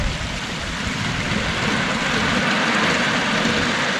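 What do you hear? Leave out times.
Miniature railway train carrying passengers across a small bridge.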